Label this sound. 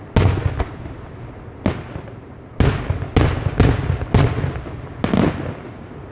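fireworks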